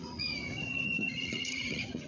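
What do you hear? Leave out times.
Small scratches and light taps of a matchstick packing crushed match-head powder into a padlock's keyhole.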